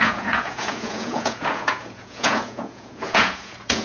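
A run of short rustles and knocks in a small room, with two sharper clicks a little before the end.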